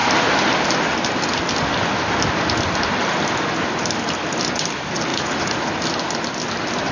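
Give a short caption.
Heavy rain falling steadily on a garden, with runoff pouring off a roof edge and splashing onto the ground.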